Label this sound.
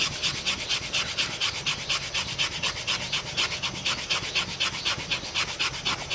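wood scraping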